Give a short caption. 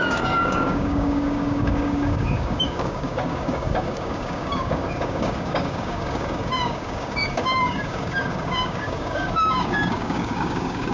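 A small diesel shunting locomotive running steadily as it slowly moves a passenger carriage along the track.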